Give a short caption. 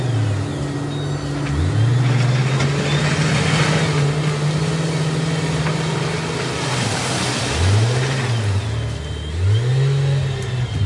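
Wheel loader's diesel engine revving up and dropping back again and again as it pushes and dumps rock.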